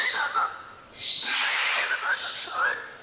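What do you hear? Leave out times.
Soft, unintelligible speech-like chatter in three short spells, breathy and hissy.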